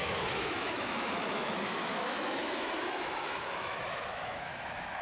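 Boeing 737 airliner's twin jet engines passing low overhead on landing approach: a loud rushing roar with a whine that falls in pitch as the plane goes over, easing off slightly near the end.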